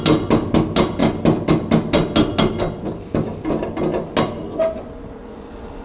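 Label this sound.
chipping hammer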